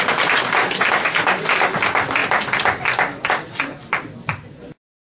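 Audience applauding, the clapping thinning out and fading until the sound cuts off abruptly about four and a half seconds in.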